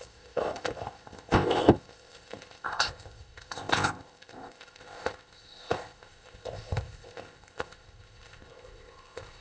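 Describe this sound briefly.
Scattered clinks, taps and knocks of cutlery and metal cookware being handled, with a spoon clinking and scraping in a metal bowl during eating.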